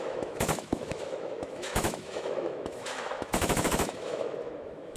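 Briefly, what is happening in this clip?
Colt M16A1 rifle firing 5.56 mm rounds on full auto.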